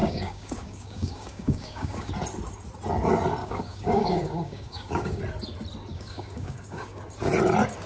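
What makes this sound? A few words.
dog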